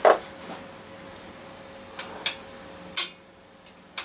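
Metal hand tools clinking and knocking in a tool tray as one is picked out and put to work, a handful of separate short clinks, the loudest a little past halfway.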